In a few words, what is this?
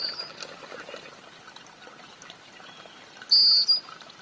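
water trickle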